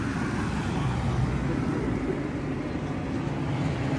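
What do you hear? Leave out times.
Street traffic: a motor vehicle's engine running as it passes, slowly growing louder.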